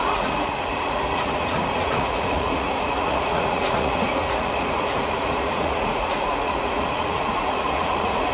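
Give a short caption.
Taiwan Railway blue ordinary-train coaches running, heard at the open gangway between two cars: a steady rumble of wheels and running gear with clatter from the steel gangway floor plates and a few louder knocks.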